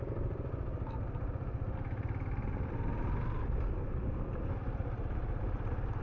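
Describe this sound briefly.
Motorcycle engine running steadily at low speed while the bike is ridden, under a constant rush of noise.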